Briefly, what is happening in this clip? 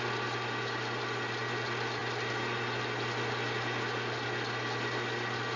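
Atlas/Craftsman 12-inch lathe running under power while its threading tool takes a cutting pass on a steel thread, a steady machine hum and whine.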